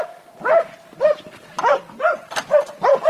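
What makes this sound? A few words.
dog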